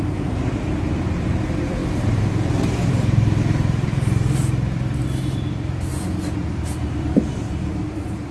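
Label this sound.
vehicle engine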